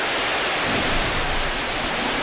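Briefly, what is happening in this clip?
Falcon 9 rocket's nine Merlin first-stage engines at liftoff.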